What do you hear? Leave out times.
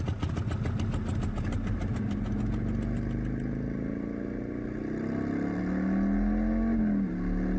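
Motorcycle engine running as the bike is ridden. It starts after a brief silence with a fast, even pulsing.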